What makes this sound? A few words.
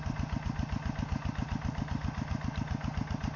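engine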